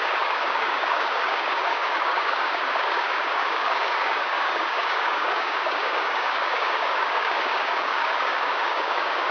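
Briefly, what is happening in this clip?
Small woodland stream running in a short cascade over rocks: a steady, unchanging rush of water.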